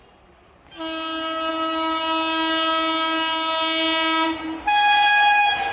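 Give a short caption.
Indian Railways electric locomotive sounding its horn as it approaches: a short faint blast.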